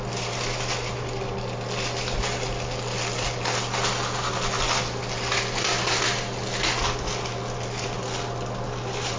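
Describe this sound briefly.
Zip-top plastic bag holding small glass pipes in rubbing alcohol, crinkling and rustling as it is shaken and handled, with a few soft knocks, over a steady low hum.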